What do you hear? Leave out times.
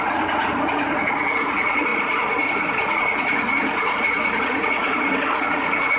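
Engine-driven grass chopper running steadily, with a high whine that comes and goes, as its cutter chops grass stalks fed into the hopper.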